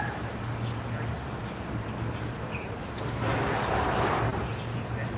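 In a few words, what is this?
rooster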